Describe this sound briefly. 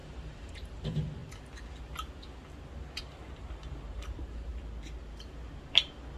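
Mukbang eating sounds.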